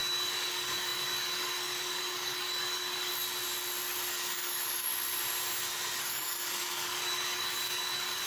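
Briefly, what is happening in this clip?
Electric power saw cutting aluminium chequer plate.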